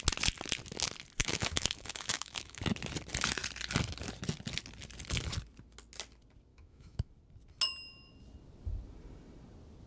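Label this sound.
card pack wrapper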